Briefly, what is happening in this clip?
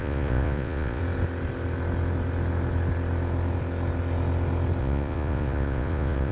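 Small Chinese-made 4 hp four-stroke outboard, a Honda clone, running steadily at cruising throttle under way.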